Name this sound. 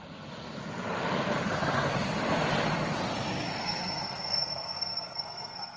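train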